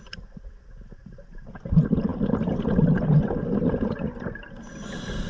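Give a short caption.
A sidemount scuba diver's open-circuit regulator breathing underwater.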